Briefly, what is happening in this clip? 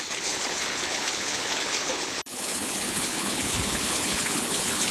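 Heavy rain pouring down in a steady hiss.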